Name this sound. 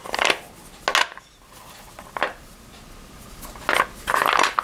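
wooden pieces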